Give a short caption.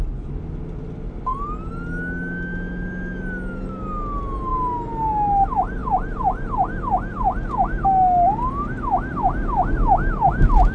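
Siren: a single tone rises, holds and falls slowly in a wail.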